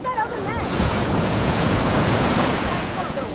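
A small wave rushes in and breaks around a wader's legs in shallow surf. The rushing swell builds about half a second in and eases off near the end. Voices call out at the start.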